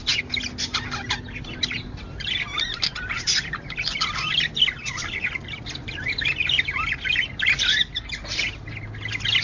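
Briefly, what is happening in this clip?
Budgerigars chattering and warbling in a continuous stream of fast, overlapping chirps.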